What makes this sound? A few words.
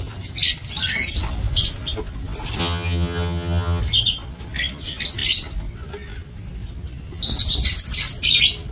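lovebird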